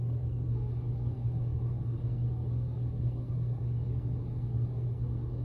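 A steady low hum with nothing else standing out above it.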